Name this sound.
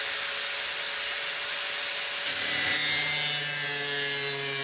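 power tool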